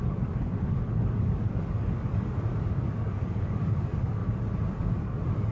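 A car driving along a road, heard from inside the cabin: a steady, even, low rumble of road and engine noise.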